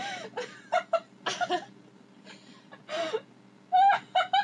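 Two young women laughing in short bursts, with a quick run of high-pitched laughs about four seconds in.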